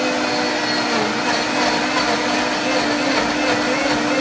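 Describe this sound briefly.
Two high-powered blenders, a Blendtec 650S and a Vitamix A3500, run side by side blending kale with water.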